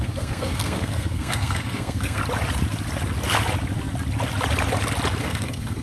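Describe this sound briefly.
Muddy canal water sloshing and splashing around people wading waist-deep and groping along the bottom and bank with their hands, with a few louder splashes. A steady low rumble runs underneath.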